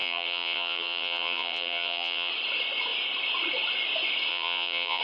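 Steady rushing road and wind noise heard from inside a moving car's cabin.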